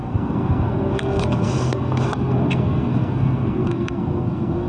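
Golf club striking a ball off the tee: a sharp click about two seconds in. Under it runs a steady motor drone from a vehicle.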